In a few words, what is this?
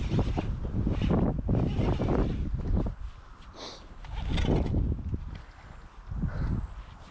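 microphone handling noise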